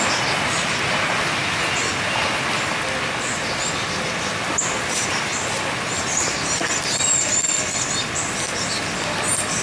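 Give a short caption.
Squirrels cracking and nibbling seeds close to the microphone: many small, scattered clicks and crackles of seed shells over a faint outdoor hiss.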